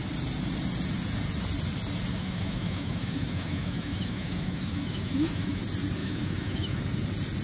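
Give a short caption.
Night insects, crickets, trilling steadily at a high pitch over a constant hiss.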